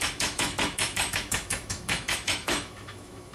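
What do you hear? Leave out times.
A metal meat mallet pounding raw chicken tenderloins flat on a plastic cutting board.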